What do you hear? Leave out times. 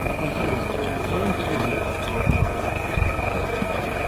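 Indistinct voices of several people talking, under a steady high-pitched whine.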